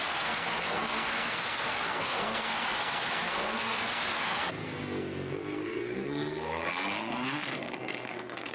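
Straight-piped, catless, non-resonated exhaust of a Mk7 Golf R's turbocharged four-cylinder, revved hard with a rapid, continuous crackle of exhaust pops and bangs. About four and a half seconds in, the sound changes to a cleaner rev whose pitch falls, climbs and drops off, with scattered exhaust cracks near the end as the car pulls away.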